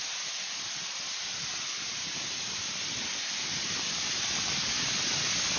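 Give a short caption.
Steady hiss of outdoor forest background noise, swelling gradually louder.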